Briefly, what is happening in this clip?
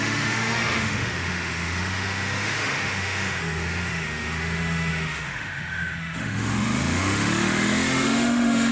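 Engine of a lifted off-road 4x4, a V6 Suzuki Vitara on big mud tyres, revving up and down under load as it churns slowly through deep mud.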